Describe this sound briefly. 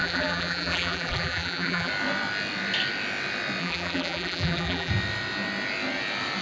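Electric dog grooming clippers running steadily as they shave down a Shih Tzu's coat, with a few short, soft low thumps scattered through.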